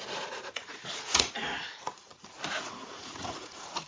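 Cardboard box being pulled open by hand, the lid and flaps scraping and rustling, with one sharp snap about one and a half seconds in.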